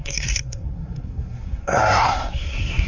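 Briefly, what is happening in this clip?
Spinning reel being worked against a strong hooked fish: short bursts of reel gear and drag noise with scattered clicks, over a steady rumble of wind on the microphone.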